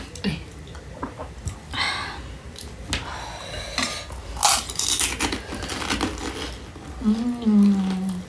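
Spoons clinking and scraping on ceramic bowls and plates, mixed with crisp crunches of pani puri shells being bitten, in scattered sharp clicks with the sharpest a little after halfway. A short hummed voice comes near the end.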